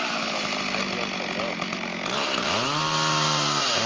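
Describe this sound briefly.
Gas chainsaw cutting into a block of wood, the engine revving up and down over and over.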